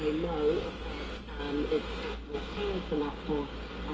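Cassette tape playback through the Crosley CT100B's small speaker of a recorded Radio New Zealand broadcast: a faint, thin-sounding announcer's voice over steady tape and radio hiss.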